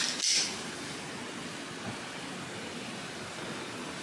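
Two brief soft rustles of small makeup items being handled, about half a second apart near the start. Faint room tone follows.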